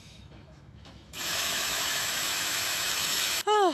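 A power tool runs in one steady burst of about two seconds, then stops.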